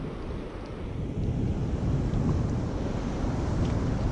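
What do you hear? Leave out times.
Rushing river current with wind buffeting the microphone.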